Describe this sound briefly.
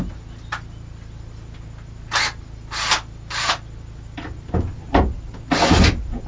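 Cordless drill fitted with a bit extension driving mounting screws into a plywood wall in several short bursts.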